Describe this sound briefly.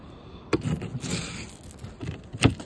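Thick ice on a car's windshield and wiper cowl being cracked and pulled off by hand. Chunks snap, crackle and clink against the glass and wiper.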